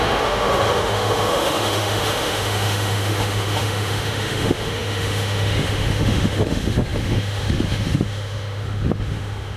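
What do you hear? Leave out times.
KiHa 58 and KiHa 65 diesel railcars pulling out, their diesel engines running under power with a steady low hum as the cars pass.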